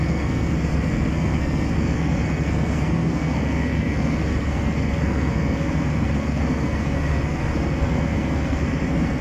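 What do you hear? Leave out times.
Passenger train running along the track, heard from inside the carriage: a steady rolling rumble with a constant low hum.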